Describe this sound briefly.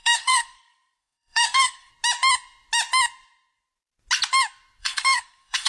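Short high-pitched squeaks, mostly in quick pairs, as a finger presses an alpaca's nose.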